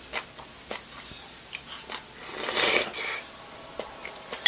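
A person eating ramen: a loud slurp of noodles a little past the middle, with chewing and light clicks of chopsticks and a spoon against a ceramic bowl. Near the end comes one short ringing clink of a utensil on the bowl.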